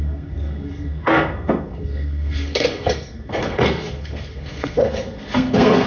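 A string of sharp knocks and clinks of hard objects being handled and set down, the loudest about a second in, with more in quick clusters after, over a low steady hum.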